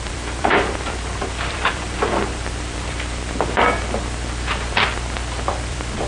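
A few short, irregularly spaced clicks and knocks, the loudest about a second in and just under four seconds in, over the steady low hum of an old film soundtrack.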